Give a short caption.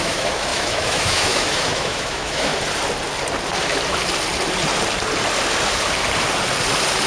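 Water splashing and churning from a swimmer doing front crawl, the arm strokes and kicks making a steady wash of splashing noise.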